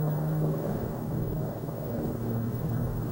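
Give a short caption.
Steady drone of a Douglas Dakota's twin radial piston engines, heard inside the cabin in flight: a low, even hum whose tone slowly grows stronger and weaker.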